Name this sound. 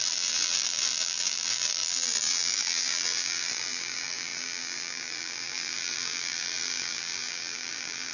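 sink tap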